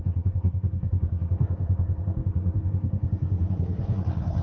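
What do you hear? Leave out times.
Motorcycle engine idling steadily at a standstill.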